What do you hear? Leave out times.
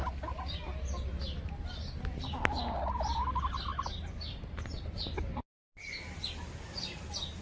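Roosters clucking.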